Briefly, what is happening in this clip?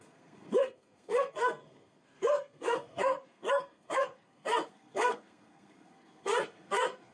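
A large shepherd-type dog barking repeatedly: about sixteen loud single barks in quick runs.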